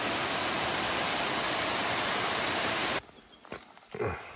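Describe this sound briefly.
Small waterfall cascading over rock ledges into a creek.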